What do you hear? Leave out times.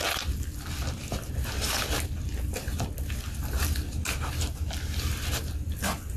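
A metal spoon stirring and scraping a sand-and-glue slime mixture in a plastic bowl: irregular short scrapes and clicks, a few louder than the rest.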